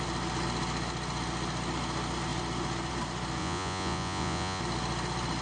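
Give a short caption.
Vermeer 630 stump grinder's air-cooled engine running steadily with the cutter wheel out of the stump.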